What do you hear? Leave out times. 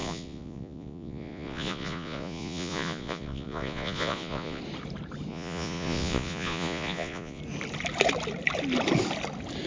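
A hooked trout splashing and thrashing at the surface as it is played in to the bank on a fly line, with water sloshing irregularly and a few sharper splashes.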